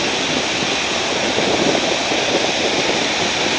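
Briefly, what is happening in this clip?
Jet airliner engines at takeoff power, a steady rushing roar that slowly fades as the aircraft departs.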